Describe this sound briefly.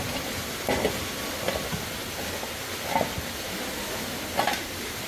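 Long-handled shovel scraping and striking dry, stony soil.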